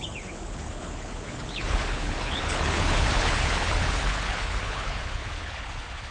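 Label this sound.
noise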